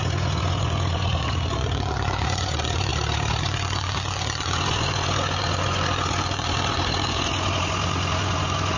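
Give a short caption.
The 99 hp Kubota diesel engine of a tracked micro drill rig running steadily at idle.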